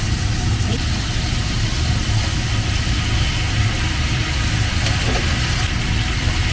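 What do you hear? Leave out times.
Meat-wrapped vegetable rolls sizzling in a frying pan as yakiniku sauce is poured in and they are turned with chopsticks, over a steady low hum.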